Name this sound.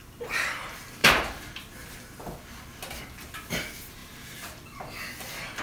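exercise thuds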